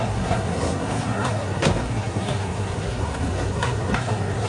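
Busy street noise: a steady hum of motorbike traffic, with scattered clicks and faint voices in the background.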